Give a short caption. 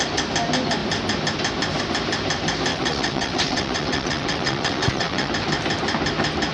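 A machine running steadily with a fast, even beat.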